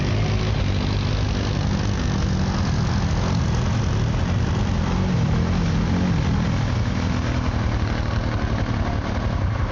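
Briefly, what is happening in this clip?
ATV engine running under load, revving up and down, as the four-wheeler churns through deep mud and water.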